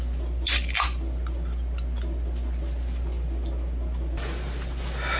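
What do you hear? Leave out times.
Aluminium drink can opened by its pull tab.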